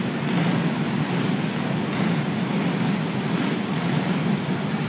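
Several go-kart engines running together as the karts race around a dirt oval, a steady reverberant drone filling a large indoor arena.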